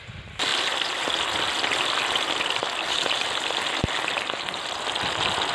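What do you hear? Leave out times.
Masala-coated fish pieces deep-frying in hot oil in a kadai.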